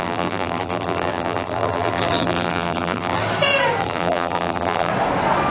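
City street traffic noise with a large vehicle's engine running steadily, and a brief higher squeal about three and a half seconds in.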